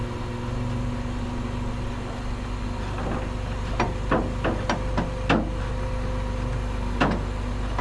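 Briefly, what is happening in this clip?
Rollback tow truck's engine running steadily while the hydraulic bed and winch are worked, its hum shifting in pitch a few times.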